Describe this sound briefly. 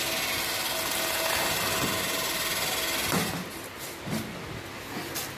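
Stretch-film wrapping machine running steadily as it winds clear plastic film around a bale of fishing net.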